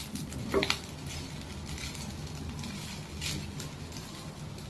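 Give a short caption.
Wooden spatula stirring and tossing cooked rice in a nonstick frying pan.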